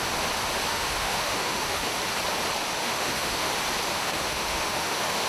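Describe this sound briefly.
Steady rushing of a tall, slender waterfall pouring down a rock face and splashing into a plunge pool.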